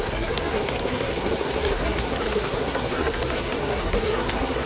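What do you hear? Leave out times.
Layered subliminal audio track: a steady water-like hiss flecked with scattered faint ticks, over one steady held tone, with no audible words.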